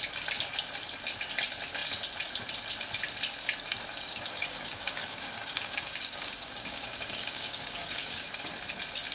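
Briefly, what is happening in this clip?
Bone-in beef short ribs deep-frying in hot oil: a steady, dense sizzle full of fine crackling.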